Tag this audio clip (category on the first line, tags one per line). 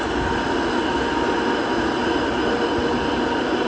Sound effects > Vehicles
tram
Tampere